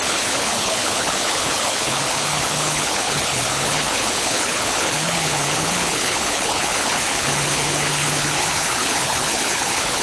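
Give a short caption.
Waterfall running steadily, a constant rushing hiss of falling water, at the low flow of the season.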